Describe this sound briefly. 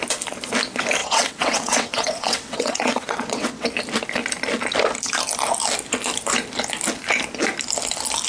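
Close-miked eating of crisp fried cheese balls: a dense, steady run of crunching bites and chewing.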